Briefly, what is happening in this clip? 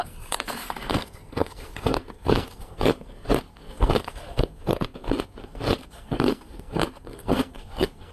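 Crushed ice being bitten and chewed.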